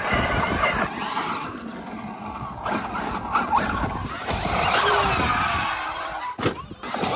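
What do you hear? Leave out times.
Losi 5ive-T 1/5-scale RC truck's small two-stroke gas engine revving up and down as it drives, its pitch rising and falling again and again. The sound breaks off abruptly a few times.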